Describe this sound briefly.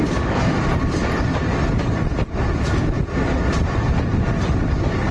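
A slow-moving train heard from on board: a steady, loud rumble of wheels on the track.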